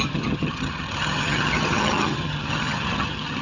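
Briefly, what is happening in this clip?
Ursus C-360 tractor four-cylinder diesel running under load while towing another tractor out of soft ground.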